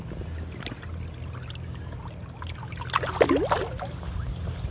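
Shallow river water splashing and swirling as a brown trout is let go from the hand, over the steady low rush of the current. About three seconds in comes a louder burst of bubbly splashing.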